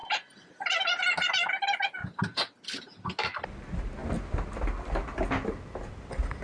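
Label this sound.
cat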